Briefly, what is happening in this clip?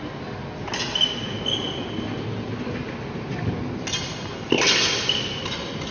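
Metal practice swords clashing against each other and against bucklers in sword-and-buckler sparring: a dozen or so sharp clanks in quick clusters, several leaving a brief metallic ring, echoing in a large hall.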